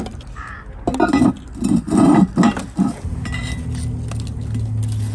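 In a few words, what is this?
cast-iron pot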